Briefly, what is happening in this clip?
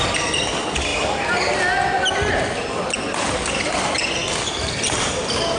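Badminton play in a large sports hall: scattered sharp clicks of rackets striking shuttlecocks and shoes on the wooden court, over unintelligible chatter and players' calls.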